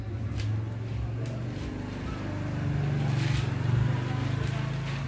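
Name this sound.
vehicle engine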